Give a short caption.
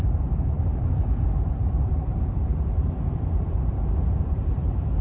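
Steady low road rumble inside a car's cabin cruising on a highway: tyre and engine noise.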